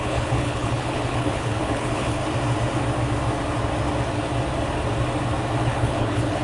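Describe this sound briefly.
Steady rushing of a glassworking torch flame as glass tubing is heated in it, with a low hum underneath.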